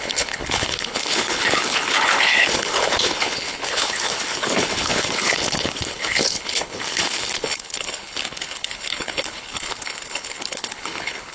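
Twigs, leaves and branches rustling and snapping as someone pushes through forest undergrowth on foot: a dense run of crackles and rustles that thins to a few faint clicks about seven and a half seconds in.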